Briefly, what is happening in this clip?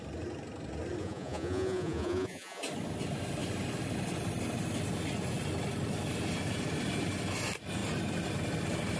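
Workshop noise.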